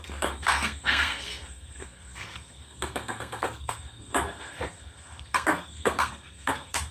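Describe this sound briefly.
Table tennis ball clicking on a board table top and off paddles in rallies: sharp ticks in quick runs broken by short pauses.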